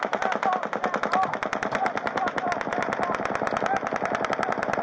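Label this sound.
gunfire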